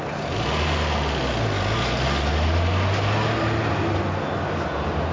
Nordstadt, Bonn, Deutschland - Bonn - Public viewing in two adjacent pubs
Bonn - Public viewing in two adjacent pubs. Ghana vs. Germany.
[Hi-MD-recorder Sony MZ-NH900, Beyerdynamic MCE 82]